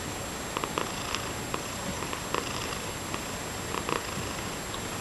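Tabby cat purring steadily while chattering at the same time: short clicky chatters come every second or so, often two or three in quick succession.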